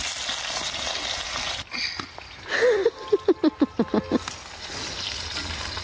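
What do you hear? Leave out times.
Potato sticks deep-frying in hot oil in a cast-iron wok, a steady sizzle.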